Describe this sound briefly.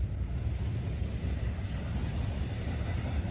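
Double-stack intermodal freight train rolling past: a steady rumble of steel wheels on rail.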